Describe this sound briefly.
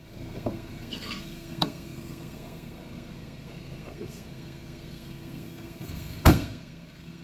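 Two heavy thuds of a car's doors being shut.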